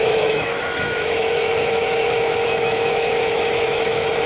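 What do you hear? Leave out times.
Drill press running, its twist drill boring a hole into a steel crankshaft counterweight to take weight off the heavy side for balancing.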